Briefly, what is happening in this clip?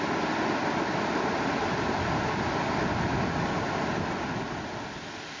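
Rushing water of a rocky river, a steady full noise of water pouring over and between boulders.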